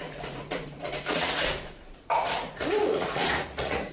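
Cardboard box and plastic packaging rustling and scraping in several short bursts as a boxed plastic soap pump dispenser is unpacked by hand.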